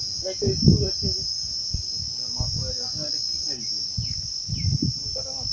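Insect chorus: a steady, high-pitched shrill drone that holds without a break, with people talking faintly under it.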